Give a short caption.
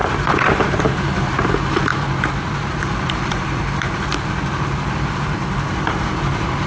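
Scattered sharp plastic clicks and knocks from a 12V cordless drill-driver being handled.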